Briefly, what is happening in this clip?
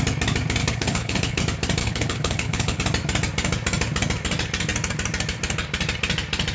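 1979 Harley-Davidson Shovelhead 80 cubic inch V-twin engine running just after a cold start on choke, exhausting through short slash-cut drag pipes.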